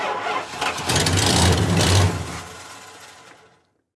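A car engine starting and revving, loudest about two seconds in, then fading out.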